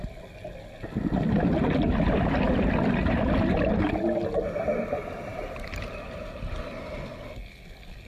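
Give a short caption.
Scuba diver breathing through a regulator underwater.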